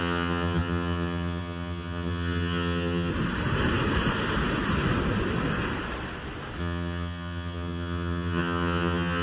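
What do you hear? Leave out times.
Small waves breaking and washing up on a sandy beach, mixed with wind rushing over the microphone; the rushing swells and eases in slow surges.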